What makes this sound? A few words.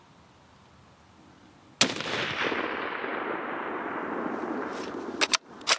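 rifle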